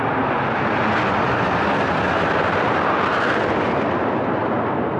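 A formation of Northrop F-5E Tiger II jets, with twin turbojets, flying past overhead with a loud, even jet roar. The roar sharpens to a hiss about three seconds in as they pass closest, then begins to fade.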